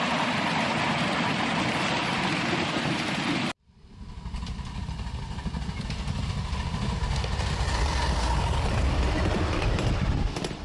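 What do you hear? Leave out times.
Ride-on 7½-inch gauge live-steam train running past, steam hissing over the rumble of wheels on the rails.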